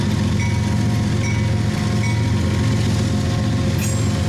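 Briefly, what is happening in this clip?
Diesel freight locomotives approach and pass with a steady engine drone.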